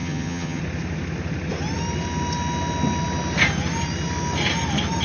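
Engine idling steadily, with the powered mechanism of the shed-delivery tilt-bed trailer whining over it. The whine starts abruptly about one and a half seconds in, holds one pitch, then wavers up and down from about three and a half seconds in.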